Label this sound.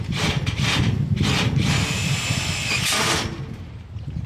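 power drill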